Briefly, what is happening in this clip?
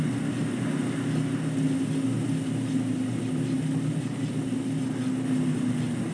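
Steenbeck flatbed editing table running, heard through a camcorder microphone as a steady low machine hum, with a few short faint higher sounds over it.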